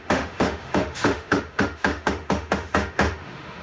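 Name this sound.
mallet and chisel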